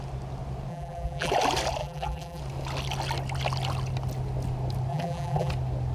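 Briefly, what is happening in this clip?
Water splashing and trickling as a landed smallmouth bass is held at the surface of shallow water and let go.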